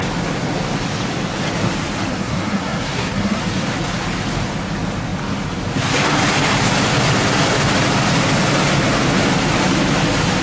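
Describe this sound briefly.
Strong wind buffeting the microphone over choppy water, with waves slapping.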